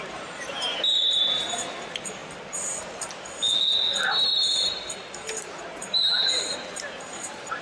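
Wrestling shoes squeaking on the mat as the wrestlers move and hand-fight: three drawn-out, high squeaks, about half a second in, around three and a half seconds in and again near the end, over low arena chatter.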